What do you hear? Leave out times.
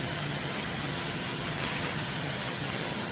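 Steady mechanical running noise of a robotic palletizing cell: robot arms and roller conveyors at work.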